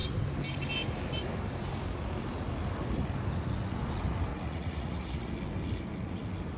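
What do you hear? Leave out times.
Cabover semi-truck pulling a shipping container past on the highway, its diesel engine giving a steady low rumble over traffic noise.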